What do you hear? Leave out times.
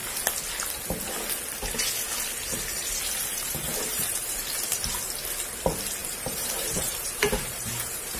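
Tempering of dals, dried red chillies, green chillies and curry leaves sizzling in hot oil in a kadai, stirred with a wooden spatula.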